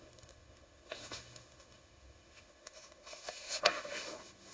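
Paper pages of a picture book being handled and turned: soft rustling, with two sharper paper flicks about four seconds in and just before the end.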